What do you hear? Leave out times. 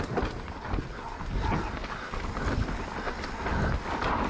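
Mountain bike riding down a rough dirt trail: rattles and knocks of the bike over the ground, with wind rumbling on the microphone.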